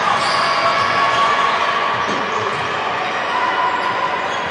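Gymnasium ambience during a stoppage in a basketball game: a steady wash of room noise with a faint steady high tone running through it.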